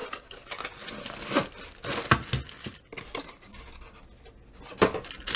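Cardboard packaging and a plastic bag rustling and crinkling as they are handled and opened, with a few sharp knocks mixed in.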